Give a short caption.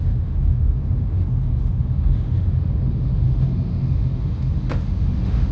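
Inside a moving car.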